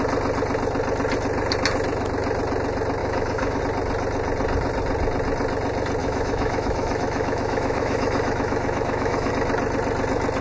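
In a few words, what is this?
tractor engine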